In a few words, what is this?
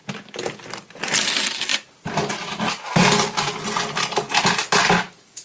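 coins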